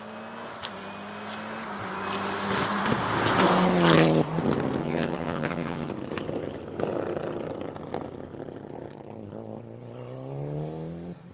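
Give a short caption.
Rally car engine revved hard on and off.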